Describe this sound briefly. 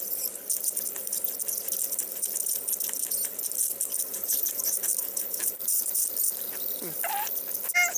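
An awake, unanaesthetised 12-year-old cat meowing in about seven short calls.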